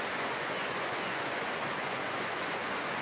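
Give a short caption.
Steady outdoor rustling hiss with faint, brief bird chirps scattered through it.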